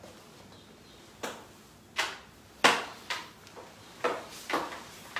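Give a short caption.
A run of about ten sharp knocks and thumps, irregularly spaced.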